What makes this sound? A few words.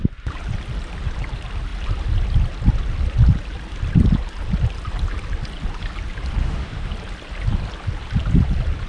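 wind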